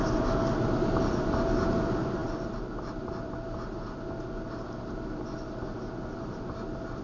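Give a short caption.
Pencil writing on paper.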